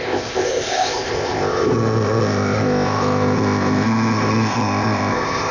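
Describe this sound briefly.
Haas VF-0 vertical machining center cutting metal under coolant, with a steady hiss of spray and chips. The hiss grows stronger in two stretches.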